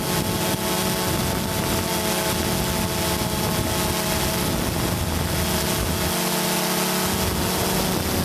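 DJI Phantom 2 quadcopter's motors and propellers whirring steadily in flight, with wind hiss over the onboard camera's microphone. The pitch shifts a little about two-thirds of the way through.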